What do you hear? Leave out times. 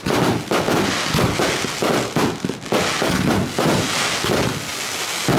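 Fireworks display.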